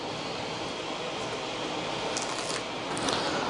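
Thin protective plastic film being peeled off the 3D printer's panels, a steady crackling rustle with a few sharp crinkles late on.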